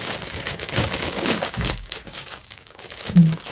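Clear plastic packaging crinkling in the hands as it is picked up and handled, with irregular crackles.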